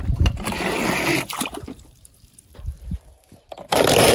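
Water sloshing and dripping in a plastic tub. Near the end comes a sudden loud clatter as die-cast toy cars are let go down a wooden ramp.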